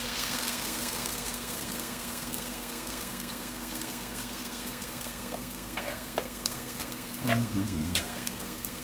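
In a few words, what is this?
frying food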